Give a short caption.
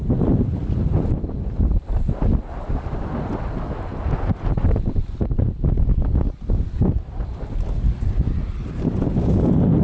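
Wind buffeting the microphone in gusts.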